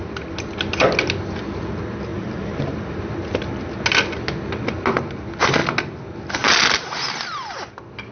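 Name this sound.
hand tools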